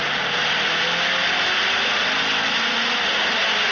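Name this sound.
race car engine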